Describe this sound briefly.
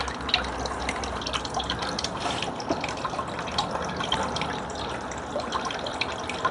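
Water trickling down a carved wooden waterfall sculpture and dripping into a plastic bucket at its base, a steady trickle with many small, irregular drips.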